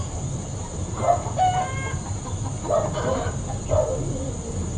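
Chickens clucking faintly: several short, separate calls spread across a few seconds.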